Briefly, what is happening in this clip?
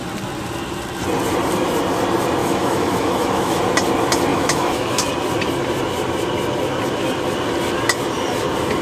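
Metal ladle scraping and clanking against a wok while fried rice is stir-fried and tossed over a gas burner, with several sharp ladle strikes on the wok.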